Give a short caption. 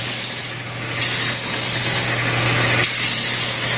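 Belt sander running and sanding down dried water-putty filler on the front of a wooden radio cabinet: a steady motor hum under a broad sanding hiss, which dips briefly several times.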